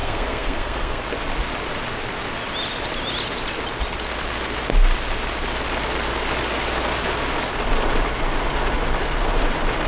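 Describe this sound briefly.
Steady rain falling.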